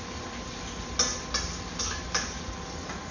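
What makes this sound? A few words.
wok stirring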